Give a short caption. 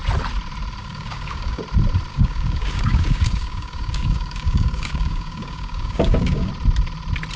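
Gusty wind rumbling on the microphone over a small boat on open water, with scattered sharp clicks and splashes as a small fish is reeled in to the boat.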